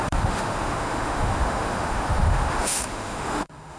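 Outdoor riverbank ambience: an uneven low rumble under a faint hiss, with a single sharp click shortly after the start and a brief rustle about three seconds in, cutting off suddenly near the end.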